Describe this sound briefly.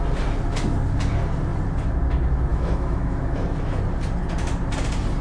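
A steady low rumbling drone with scattered clicks and knocks through it.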